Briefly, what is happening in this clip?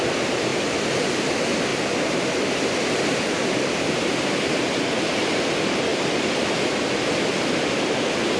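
Steady rush of a waterfall and a fast gorge stream, with the water running high.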